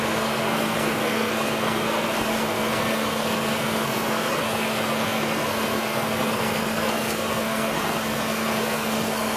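An engine running steadily: a constant low hum under an even hiss, unchanging throughout.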